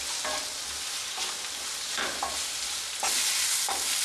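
Sliced onions and green chillies sizzling in hot oil in a nonstick kadai, being sautéed until they wilt. The pan is stirred, giving several short scrapes and taps over the steady sizzle, which grows louder about three seconds in.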